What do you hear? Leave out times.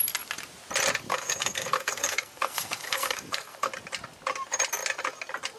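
Irregular metal clicks, clanks and clinks of wheel work on a pickup: a 3-ton floor jack being set under the frame and worked, and a socket and bar on the wheel lock and lug nuts.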